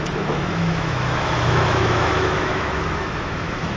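Road traffic: a motor vehicle's engine running close by, a low hum that shifts in pitch as it goes, over a steady street noise.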